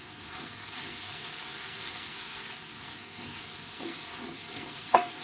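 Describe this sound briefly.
Tempe and vegetables sizzling in a metal wok while being stirred with a spatula, with light scraping and clatter.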